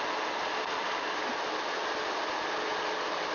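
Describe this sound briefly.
Diesel engine of a loaded light truck pulling uphill, running steadily.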